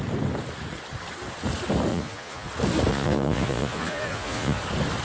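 Shallow rocky mountain stream rushing, with water being splashed by hand in irregular surges, the loudest about three seconds in, and wind buffeting the microphone.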